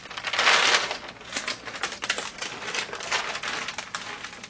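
Sheet of silicone release paper lifted off the fused fabric appliqué and handled, crinkling and rustling: loudest in the first second, then scattered smaller crinkles.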